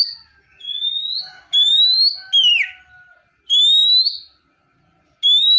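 Oriental magpie-robin (kacer) giving six loud, short rising whistled calls about a second apart, one of them falling instead. This is the calling tone used to make a listening kacer think it is being called and answer.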